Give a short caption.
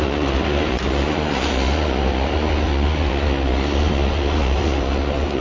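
New York City subway car running at speed, heard from inside the car: a loud, steady rumble of wheels on rail with a few sharp clicks here and there.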